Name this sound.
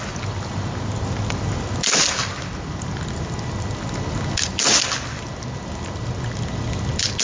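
BB pistol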